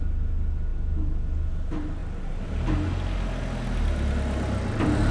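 Volkswagen 1.8T 20-valve turbocharged four-cylinder idling with a steady low hum. A broad rushing noise builds from about halfway through.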